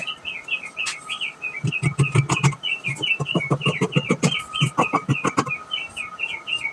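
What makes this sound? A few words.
scissors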